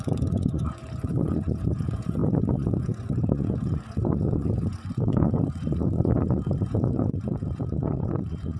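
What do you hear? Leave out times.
Wind buffeting the microphone of a moving road bike.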